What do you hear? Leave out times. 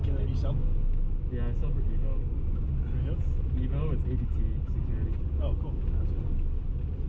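Gondola cabin riding up its cable with a steady low rumble, and indistinct passenger voices in the cabin.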